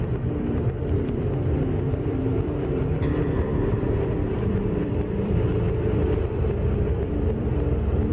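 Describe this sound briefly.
Car driving along a paved road: steady low rumble of tyre, engine and wind noise, with no sudden events.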